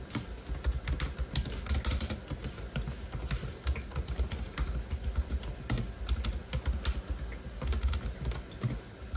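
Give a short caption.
Typing on a Logitech K380 compact Bluetooth keyboard, its round low-profile scissor keys giving a fast, irregular stream of soft clicks and taps, with a few louder keystrokes standing out.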